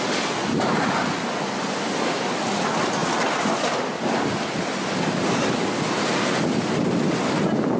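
Typhoon-force wind blowing hard in repeated gusts with driving rain, the gusts buffeting the microphone.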